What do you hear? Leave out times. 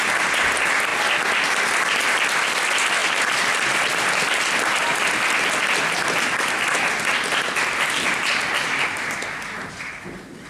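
Audience applauding.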